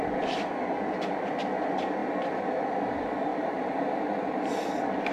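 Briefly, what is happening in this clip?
Blacksmith's forge running with a steady roar as a railroad spike heats in the fire.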